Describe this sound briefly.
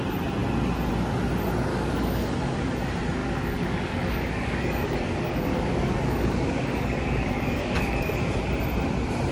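Metro-North Kawasaki M8 electric multiple-unit train pulling out and rolling past at close range: a steady rumble of wheels and running gear with a high whine.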